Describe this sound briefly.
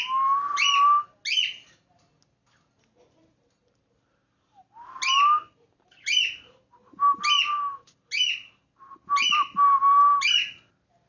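A person whistling to a pet cockatiel and the cockatiel whistling back: clusters of short, sharply rising whistled notes, some ending in a held tone, with short pauses between the clusters.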